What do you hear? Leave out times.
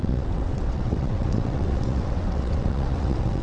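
Steady heavy wind buffeting on an action camera's microphone from the airflow of a fast road-bike descent.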